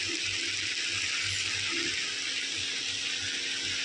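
Steady hiss of food frying on a kitchen stove, with a few soft low thumps.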